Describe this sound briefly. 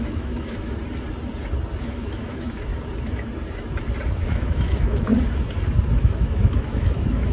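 Wind buffeting the microphone of a phone riding on a moving bicycle, with the low rumble of the ride and a few light rattling clicks.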